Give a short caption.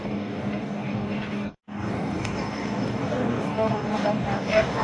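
Steady running noise of an MTR metro train heard from inside the carriage: a continuous rumble with a low hum.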